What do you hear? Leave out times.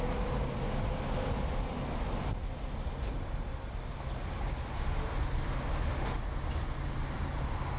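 Street traffic noise as a set of fifty-year-old Ganz UV tramcars runs through a curve in the track and away.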